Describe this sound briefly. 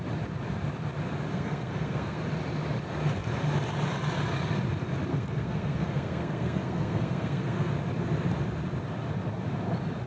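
Steady road noise of a car driving.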